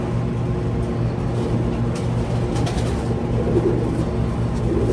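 Racing pigeons cooing in a loft, a few soft low coos in the second half, over a steady low hum.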